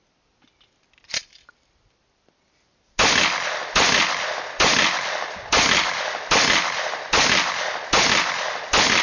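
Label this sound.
pistol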